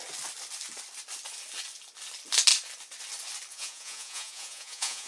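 Clear plastic packaging crinkling as it is handled, with one louder crinkle about two and a half seconds in.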